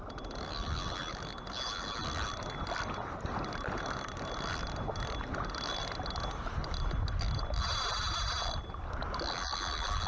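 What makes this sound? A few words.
fishing reel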